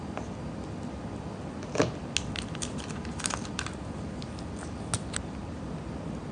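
A small condiment sachet of flavoured oil being torn open by hand: a run of sharp crinkles and snaps over about three seconds, the loudest about one and a half seconds in.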